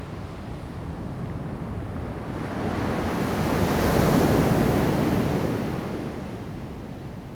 椰油村, Koto island - sound of the waves
In the beach, Sound of the waves
Zoom H2n MS +XY
Taitung County, Taiwan, 28 October 2014